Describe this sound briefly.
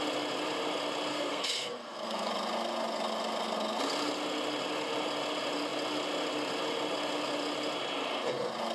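Servonaut SM7 RC-truck sound module playing a simulated truck engine through a small loudspeaker. After a near-silent pause.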